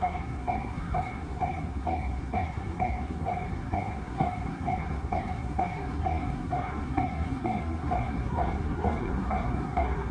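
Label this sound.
crossing bell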